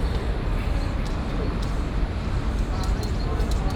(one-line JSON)
{"title": "National Dr. Sun Yat-sen Memorial Hall, Taipei City - Play chess", "date": "2015-06-22 15:22:00", "description": "Play chess, A group of men playing chess, Hot weather", "latitude": "25.04", "longitude": "121.56", "altitude": "17", "timezone": "Asia/Taipei"}